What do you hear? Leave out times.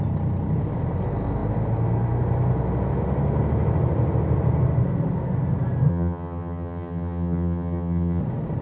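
Detroit Diesel Series 60 inline-six diesel of an MCI D4000 coach, heard from on board while the bus drives.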